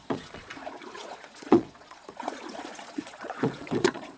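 A hooked toman (giant snakehead) thrashing at the surface beside a small boat: irregular splashes and knocks, the loudest about one and a half seconds in.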